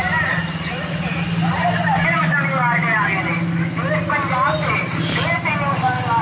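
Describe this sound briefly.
Indistinct voices in the background over a steady low engine hum.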